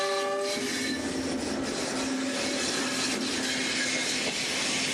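A train passing close by: the locomotive's horn ends under a second in, then the locomotive and cars run past with a loud rushing rumble and a steady tone from the wheels.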